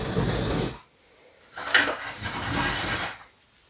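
Plastic Sylvanian Families post office playset slid across a hard floor surface in two scraping pushes, the first lasting about a second and the second, after a short break, nearly two seconds.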